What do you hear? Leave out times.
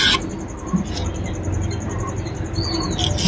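Taro stalks being peeled and cut with a heavy hand-held metal blade: soft scraping with scattered clicks and knocks as the blade strips the skin and chops.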